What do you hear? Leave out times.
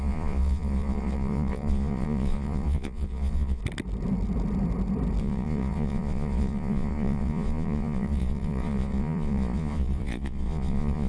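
Steady, loud wind rush buffeting a handlebar-mounted camera's microphone as a road bike rides at race speed in a pack, with a few sharp clicks.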